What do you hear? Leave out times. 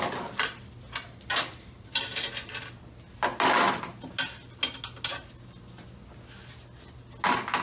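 Irregular metal clunks, taps and clatter from work on the aluminium case of a Nissan JF011E CVT transmission as its cover bolts are taken out.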